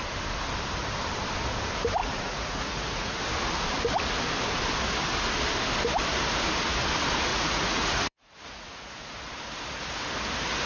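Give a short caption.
Waterfall rushing, a steady loud hiss of falling water.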